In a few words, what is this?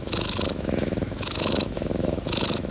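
cat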